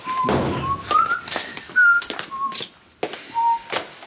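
A person whistling a short tune of about half a dozen brief notes that step upward and then drop. A dull thump sounds about half a second in, with a few sharp knocks around the notes.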